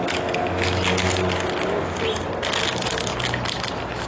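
Plastic packaging crinkling and crackling in the hands as an RC receiver and its small parts are handled and unwrapped from a foam tray, over a steady low hum.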